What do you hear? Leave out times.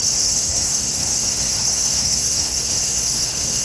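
Chorus of cicadas.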